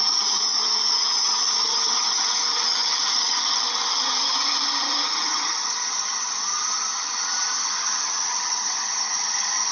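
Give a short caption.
Helicopter turbine engines spooling up.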